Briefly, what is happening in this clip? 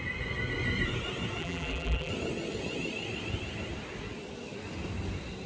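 Class 350 electric multiple unit running past along the platform: a high electric whine holds steady.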